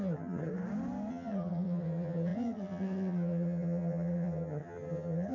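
FPV freestyle quadcopter's brushless motors and propellers whining at close range. The pitch drops sharply as the throttle is chopped at the start, then settles into a steady whine broken by short dips and rising blips as the throttle changes.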